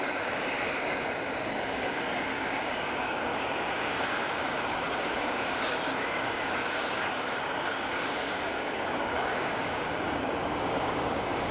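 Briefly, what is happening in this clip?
Steady turbine noise from a Royal Air Force Airbus A400M Atlas on the ground: an even, loud rush with a thin high whine over it.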